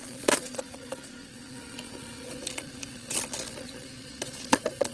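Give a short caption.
Adhesive tape being peeled off an RC truck's plastic body and the unit beneath it being handled: a few sharp rips and clicks over a steady low hum.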